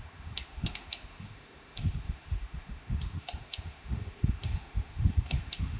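Computer mouse clicking, about a dozen sharp clicks, several in quick pairs like double-clicks, over irregular low dull bumps.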